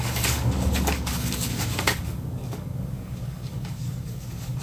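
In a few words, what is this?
paper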